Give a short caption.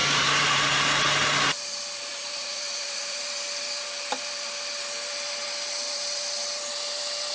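Heat gun blowing hot air onto PVC tubing, a steady rushing noise over a low motor hum.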